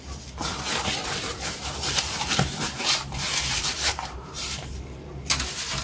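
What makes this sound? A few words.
packing foam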